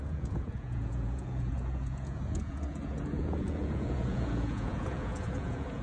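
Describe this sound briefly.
Diesel engine idling steadily, a low even hum with a steady pitch.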